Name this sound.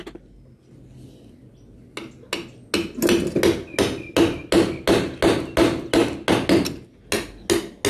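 mallet and chisel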